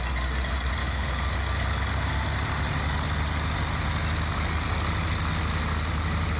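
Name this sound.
radial engine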